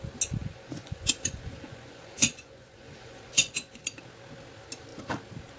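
Fresh cucumbers being packed into a large glass jar, knocking and clinking against the glass in a string of sharp, irregular clicks.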